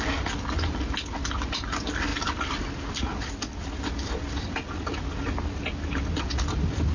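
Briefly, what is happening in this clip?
A person biting and chewing soft, oily pan-fried pumpkin cake up close, with many quick wet mouth clicks and smacks.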